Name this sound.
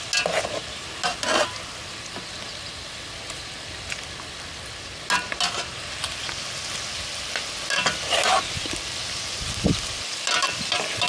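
deep frying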